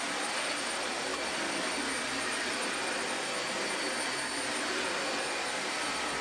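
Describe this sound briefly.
Dyson Animal Ball 2 upright vacuum cleaner running on carpet: a loud, steady rush of air with a high motor whine.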